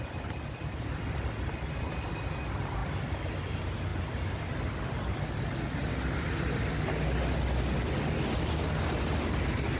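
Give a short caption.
Steady low rumble of outdoor city background noise, like distant traffic.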